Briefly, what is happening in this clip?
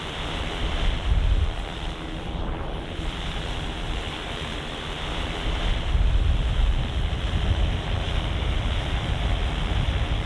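Tethered multirotor drone's propellers humming steadily, with wind buffeting the microphone in a low rumble.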